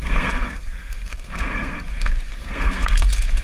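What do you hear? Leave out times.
Mountain bike ridden fast downhill over gravel and forest dirt trail, heard from the rider's helmet: tyres crunching and the bike rattling, with frequent sharp knocks over a steady low rumble.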